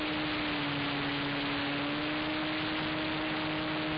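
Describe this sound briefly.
In-flight onboard sound of an E-flite Beaver RC model plane: its electric motor and propeller hum at a steady pitch, with heavy wind rush on the wing-mounted microphone.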